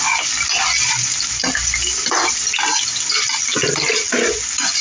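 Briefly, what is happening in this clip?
Sliced onions frying in hot oil in a stainless-steel saucepan, sizzling and crackling steadily, with the spoon knocking and scraping against the pan as they are stirred.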